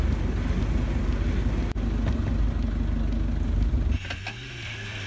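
Nissan Patrol GR's engine idling close by, a steady low rumble; a little after four seconds in it drops to a quieter, thinner running sound.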